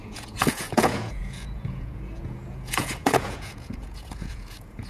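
Skateboard ollies on asphalt: twice, the tail snaps against the ground and the board lands back on its wheels about a third of a second later, with sharp wooden clacks.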